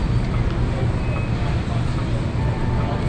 Zhongli Station, Taoyuan County - Station hall
in the Station hall, Zoom H4n+ Soundman OKM II